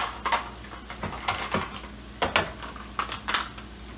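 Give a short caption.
Kitchen utensils and dishes clinking and knocking: about ten sharp, irregular clicks and clinks over a faint steady low hum.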